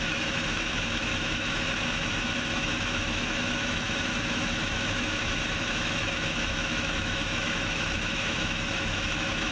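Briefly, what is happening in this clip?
Cessna 172's piston engine and propeller droning steadily in cruise flight, heard in the cockpit.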